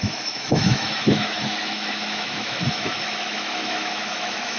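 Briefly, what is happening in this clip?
Steady low hum of idling fire-truck engines.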